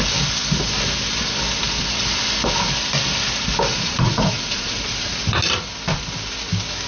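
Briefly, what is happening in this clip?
Leeks, potatoes and cauliflower sizzling steadily in a pot on the stove, with a few sharp knocks and clatters now and then.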